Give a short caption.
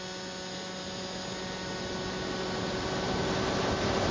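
Bixler 2 RC foam plane's electric brushless motor and pusher propeller, heard from a camera on board: a steady whine that steps in pitch a few times as the throttle changes.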